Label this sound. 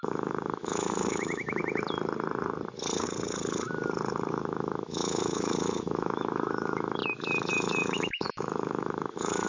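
cat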